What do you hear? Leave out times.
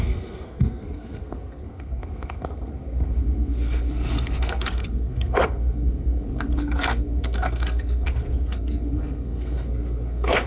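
Small sharp clicks and snaps of a Sony WM-600 Walkman cassette player being handled.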